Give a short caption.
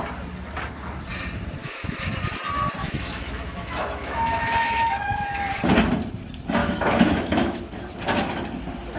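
Caterpillar tracked hydraulic excavator demolishing a masonry building.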